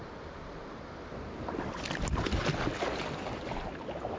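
River water running over rocks in a shallow riffle, with wind on the microphone. The noise swells for a second or so about two seconds in, with irregular splashy crackle.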